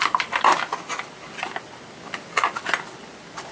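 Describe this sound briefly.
Sharp plastic clicks and knocks as inserts are popped out of a Predator 3500 generator's plastic air box.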